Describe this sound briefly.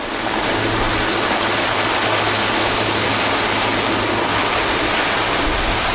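Airbus A400M's four Europrop TP400 turboprop engines at takeoff power during the takeoff roll: a loud, steady rushing noise with a low hum underneath.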